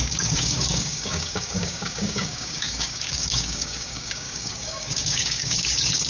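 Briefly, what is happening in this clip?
Water running from a sink tap and splashing over hands being washed, louder and choppier while the hands are under the stream.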